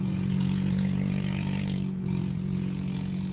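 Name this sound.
motorcycle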